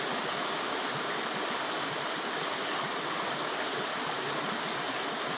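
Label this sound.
insects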